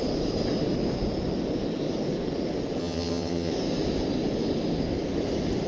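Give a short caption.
Steady rumble of wind buffeting the microphone.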